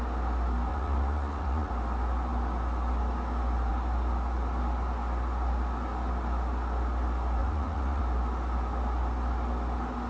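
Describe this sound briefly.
Whirlpool Duet Steam front-load washer spinning its drum at the maximum 1300 RPM spin speed: a steady motor hum and whir of the drum at high speed.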